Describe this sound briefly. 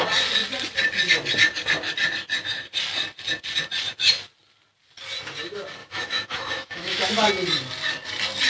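A metal spatula scrapes and rubs over a flatbread on a stone griddle in rough, repeated strokes.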